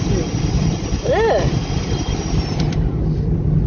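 Steady low rumble of a Toyota Camry heard from inside the cabin while driving. This is the drone the driver, moments later, believes is a worn wheel bearing. A faint high whine stops about three seconds in.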